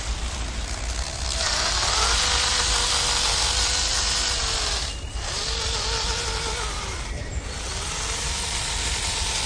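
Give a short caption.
Electric motor and 3D-printed gear drivetrain of an RC truck whining.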